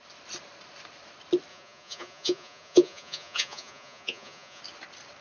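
Scissors cutting paper: quiet, irregular snips, with the clearest ones nearly two and a bit over two and a half seconds in.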